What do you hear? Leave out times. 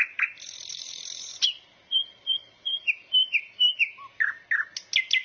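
Nightingale singing: loud phrases of rapid repeated notes, whistles and trills.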